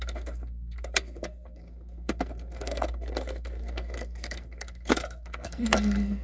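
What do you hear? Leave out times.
Toy foam-dart crossbow blaster being handled: repeated sharp plastic clicks and rattles as it is primed, fired and reloaded with its magazine.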